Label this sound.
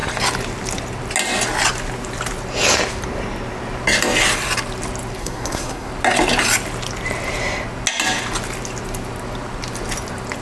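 spoon in pan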